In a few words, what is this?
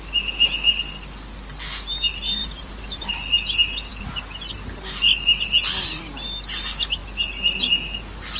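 bird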